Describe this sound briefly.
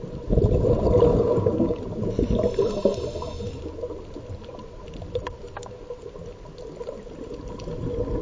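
Scuba regulator breathing heard underwater.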